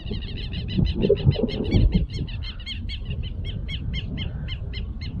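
A bird calling in a fast run of short, repeated high notes, about six a second, fading near the end. A few dull low thumps come about a second in.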